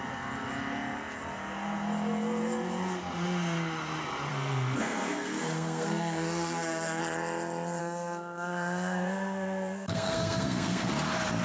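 Rally car engines at full throttle passing close by, the pitch climbing and falling back with each gear change. After a cut about nine and a half seconds in, a Mitsubishi Lancer rally car passes louder, its revs sweeping up and down quickly.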